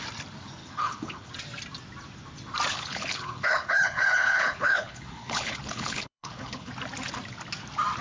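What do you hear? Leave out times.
Water splashing and sloshing in a stainless steel bowl as river prawns are rinsed by hand.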